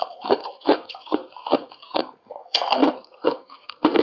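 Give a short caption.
Ice crunched and chewed between the teeth close to the microphone.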